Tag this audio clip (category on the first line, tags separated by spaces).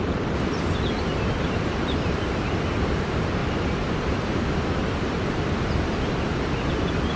Sound effects > Natural elements and explosions
Tascam dam white-noise urbain 2025 hand-held City Albi Early-morning Wind-cover Saturday WS8 Rode Tarn noise 81000 Early Occitanie FR-AV2 France handheld Single-mic-mono Mono NT5 morning water Outdoor